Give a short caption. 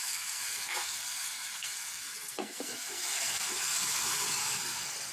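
A spatula scrapes and clinks in a karahi of onions, cumin and red chillies frying in oil.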